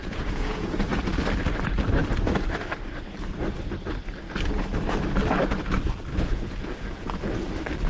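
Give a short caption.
Mountain bike being ridden along a dirt trail: tyres rolling over the ground with a steady low rumble, and frequent sharp clicks and knocks as the bike rattles over bumps.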